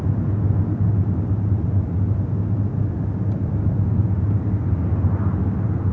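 Steady low rumble of a moving car heard from inside the cabin: engine and road noise at an even cruising pace.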